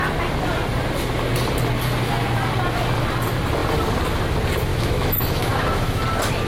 walking in the Traditional market, vendors peddling, Binaural recordings, Sony PCM D100+ Soundman OKM II
12 September, ~09:00